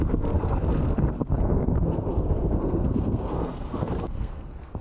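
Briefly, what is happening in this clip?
Mountain bike running down a dry dirt trail: a continuous clatter and knocking of the bike over bumps, tyres on dirt, and wind rushing over the action camera's microphone.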